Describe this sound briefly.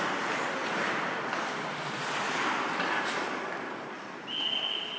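Ice skates scraping and carving on the ice of an indoor rink, with several sharp clacks of sticks and puck.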